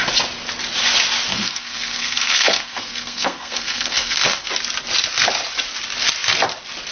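Bunch of fresh curly kale rustling and crinkling as hands grip and handle its leaves, with irregular sharp crackles.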